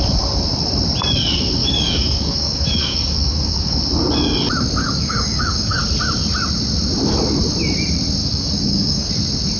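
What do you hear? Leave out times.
A steady chorus of insects in summer woods.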